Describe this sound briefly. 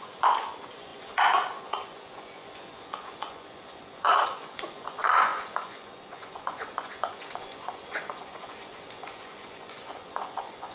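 Ceramic food bowl knocking and clinking on a tile floor as two kittens jostle over it while eating. The clinks come irregularly, a few of them sharp and loud.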